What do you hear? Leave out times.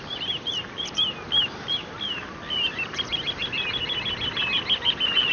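A riverside bird chorus: many short high chirps and calls from several birds.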